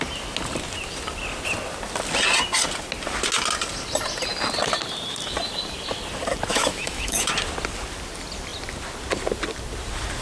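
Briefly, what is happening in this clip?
Camping gear being handled by hand: rustling and scattered sharp clicks and knocks as a leather case is opened and a folding metal camp stove is taken out. A bird chirps faintly now and then.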